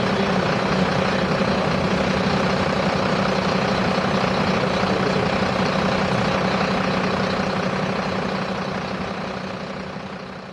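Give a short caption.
Engine idling steadily with a constant low hum.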